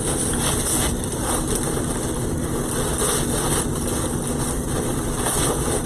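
Fabric ribbon loops of a bow rustling and crinkling a few times as they are pulled and rearranged by hand, over a steady background hiss with a faint low hum.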